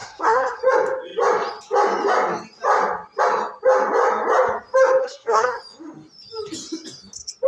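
A dog barking over and over, about two barks a second, breaking off briefly about two-thirds of the way through before a few more barks.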